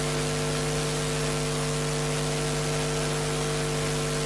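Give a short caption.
Steady electrical mains hum: a low buzz with a few higher steady tones under an even hiss, unchanging throughout. No hoofbeats or other sounds of the procession come through.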